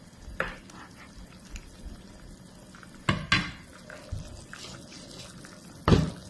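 A pan of chicken tinola soup simmering on the stove, a low steady hiss broken by about five sharp knocks or clatters, the loudest at the very start and near the end.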